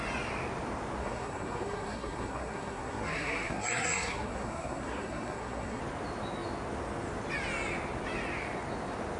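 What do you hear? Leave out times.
Garden birds calling.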